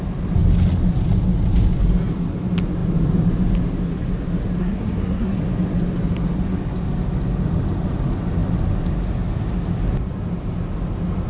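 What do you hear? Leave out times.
Steady low rumble of a car's engine and tyres on a paved road, heard inside the moving car's cabin.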